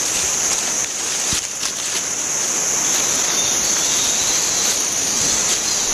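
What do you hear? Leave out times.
Forest ambience: insects chirring steadily at a high pitch over a constant hiss.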